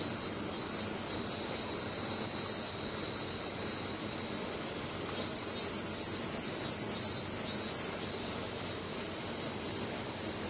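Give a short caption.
Steady, loud, high-pitched drone of a summer cicada chorus.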